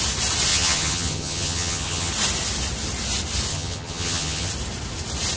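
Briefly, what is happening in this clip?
Thin plastic bag crinkling and rustling in irregular bursts as hands unwrap tortilla wraps from it, over a steady low hum.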